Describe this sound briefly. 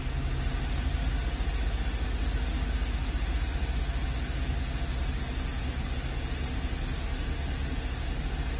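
CNG school bus engine idling steadily, heard from inside the cab.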